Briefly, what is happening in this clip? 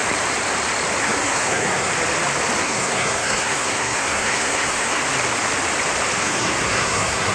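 Shallow stream water rushing steadily over a stony bed.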